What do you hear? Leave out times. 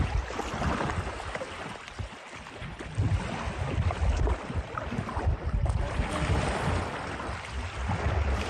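Wind buffeting the microphone over lapping river water.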